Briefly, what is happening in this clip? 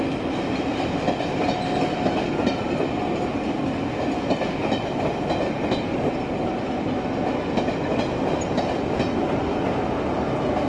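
Class 40 diesel locomotive with its English Electric engine running as it passes.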